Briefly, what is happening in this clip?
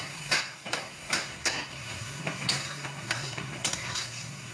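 Steel ladle stirring semolina into boiling water in a metal kadai, clinking and scraping against the pan again and again, over the steady hiss and bubbling of the boiling mixture.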